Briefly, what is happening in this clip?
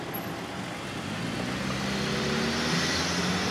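Road traffic moving off: cars pull away and accelerate.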